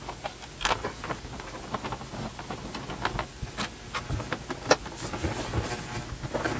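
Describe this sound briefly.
Computer cables being handled and moved about a desk: scattered clicks and knocks of plastic plugs and cords, with rustling and a few short sliding, rasping stretches.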